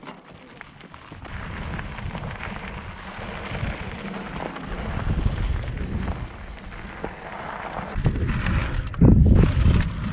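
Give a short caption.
Downhill mountain bike riding fast down a gravel trail: wind rumbling on the camera microphone with tyre crunch and rattles and knocks from bumps.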